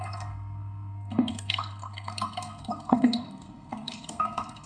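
Apple vinegar trickling from a glass bottle through a small funnel into a plastic sprayer bottle, with a few soft knocks.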